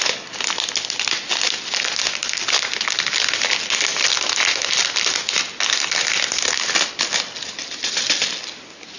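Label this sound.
slime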